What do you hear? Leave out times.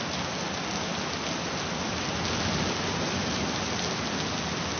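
Steady, gentle rain: an even hiss with the small ticks of individual drops through it.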